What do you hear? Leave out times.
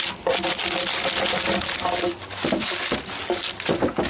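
Bark being torn and scraped off a log by gloved hands: a continuous crackling, tearing rasp with rapid small clicks. The bark has been loosened by boring insects and comes away easily.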